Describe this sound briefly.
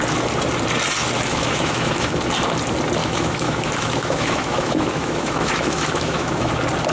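Red curry sauce bubbling and sizzling in a stainless steel skillet, with scattered knocks and scrapes of a wooden spoon against the pan.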